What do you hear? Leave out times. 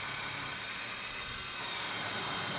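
Evolution S210CCS metal-cutting circular saw running under load as its blade cuts through half-inch steel plate: a steady, high-pitched motor whine over harsh grinding.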